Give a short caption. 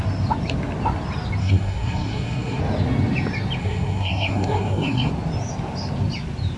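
Chickens clucking and small birds chirping, with many short high calls throughout. Under them runs a low rumble that comes and goes, with a few sharp clicks.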